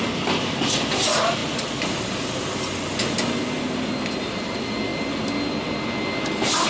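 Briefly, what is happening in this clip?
Semi truck's diesel engine idling at a parking-lot entry gate, with a few sharp clicks.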